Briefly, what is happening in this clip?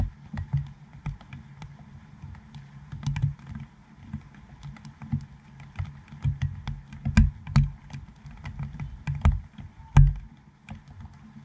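Raindrops striking the dome port of a GoPro Hero7 housing.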